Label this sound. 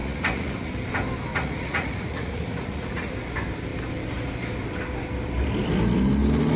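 boat engine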